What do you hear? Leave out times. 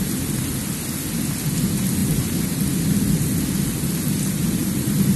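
Thunder rolling over steady heavy rain.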